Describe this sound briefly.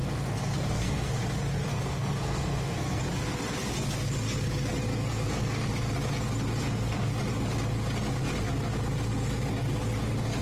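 Belarus MTZ-80 tractor's four-cylinder diesel running steadily under load while a rear-mounted 165 cm corn stalk chopper cuts dry stalks, heard from inside the cab.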